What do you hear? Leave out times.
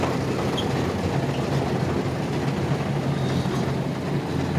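Truck-mounted borewell winch running steadily: its belt-driven open gear train turns a large reel of pipe, giving a continuous machine noise.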